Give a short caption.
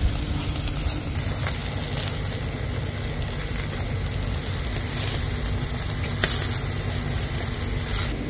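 Meat sizzling and spitting on the grate of a smoking barrel grill: a steady high hiss with frequent small crackles.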